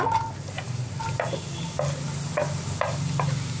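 Sliced onions and green chillies sizzling as they drop into hot oil in a nonstick frying pan. A wooden spatula taps sharply about eight times as it scrapes them off a plate into the pan.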